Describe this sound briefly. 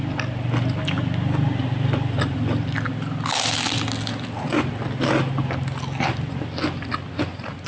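Close-up eating sounds: a person chewing and biting into a crisp fried cracker.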